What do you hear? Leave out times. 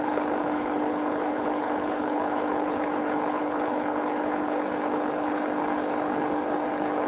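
A steady electrical hum, a buzzy tone with many overtones.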